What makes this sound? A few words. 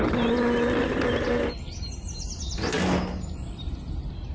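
motor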